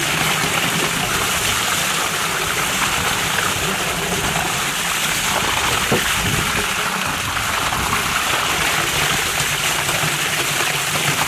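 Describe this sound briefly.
A heavy stream of water pouring onto a large metal tray and a big fish being washed by hand, a steady splashing rush.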